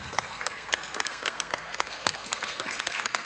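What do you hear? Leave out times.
Spectators applauding: many hands clapping in a dense, irregular patter.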